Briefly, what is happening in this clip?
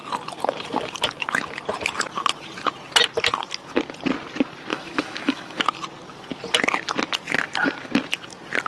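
Red slate bars being bitten and chewed by mouthfuls: a dense, irregular run of sharp crunches and crackles with wet mouth sounds.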